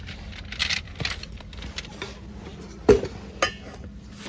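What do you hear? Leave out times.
Camping gear being handled: fabric and plastic rustling and crinkling, with scattered knocks and clinks of plastic dishes and kitchenware being moved about in a storage box.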